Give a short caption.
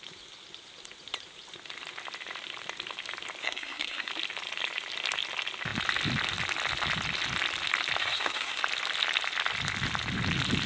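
Guinea fowl pieces and potato slices frying in oil in a large black steel pan over a wood fire, sizzling, with a few sharp clicks of a metal fork against the pan.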